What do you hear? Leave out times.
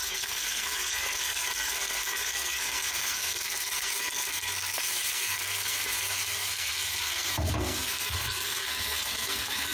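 Pieces of bone-in meat sizzling and frying in hot oil in a stainless steel pressure cooker pot, a steady hiss.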